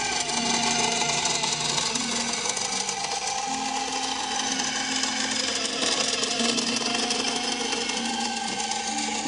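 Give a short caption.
Renwal visible Wankel rotary engine model running on its electric motor: a loud, steady whir of the motor driving the plastic rotor and gears, wavering slightly in pitch. Most of the noise comes from the electric motor.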